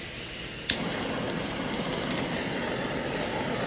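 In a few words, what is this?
blowtorch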